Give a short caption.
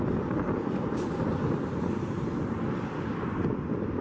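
Gusty wind buffeting the microphone, a rough, fluttering rumble and hiss, over the engine noise of a Boeing 737 on final approach.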